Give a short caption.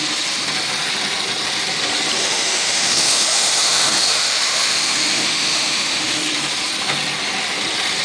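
Small N scale model train running on its track: the electric motor whirs and the wheels rattle on the rails.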